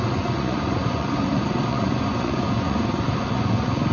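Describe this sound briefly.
Helicopter hovering low over the ground, its rotor and turbine engines making a steady, unbroken noise.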